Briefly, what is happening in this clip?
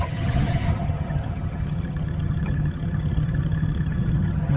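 1988 Mercedes-Benz 260E W124's 2.6-litre straight-six petrol engine, heard at the exhaust from behind the car.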